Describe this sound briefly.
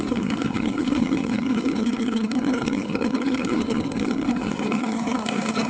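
Steady, unchanging drone of wind and road noise from riding a road bike, with no strokes or changes.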